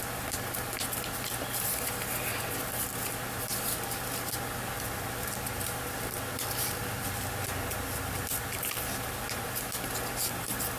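A sheet of paper being folded and creased by hand: scattered sharp crinkles and clicks at irregular intervals over a faint steady hum.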